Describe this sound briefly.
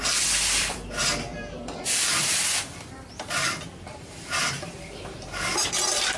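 Hot steel knife blade plunged into a trough of water to quench it, hissing in several short bursts as it goes in.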